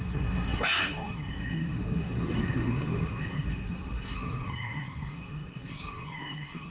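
Newborn chihuahua puppies crying: a string of short, high-pitched mewing cries, each rising and then dipping in pitch, with one sharper, louder cry about half a second in.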